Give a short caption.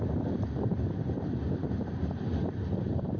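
Passenger train running at speed, heard from on board as a steady loud rumble of wheels and wind.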